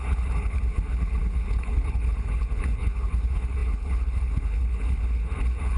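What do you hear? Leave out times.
Steady wind rumble and buffeting on the microphone of a GoPro mounted on a road bike's handlebars while descending, a loud deep rumble with a hiss above it.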